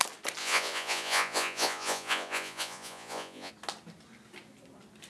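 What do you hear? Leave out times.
A small audience of schoolchildren clapping.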